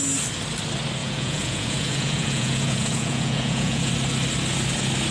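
Vehicle engines running steadily in slow street traffic, a low even hum that settles in about a second in. A short beep cuts off at the very start.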